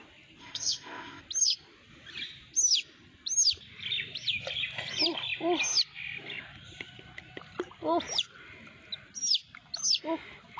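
A bird calling over and over: short, high chirps that rise and then fall, about one a second, with a few lower, voice-like calls among them.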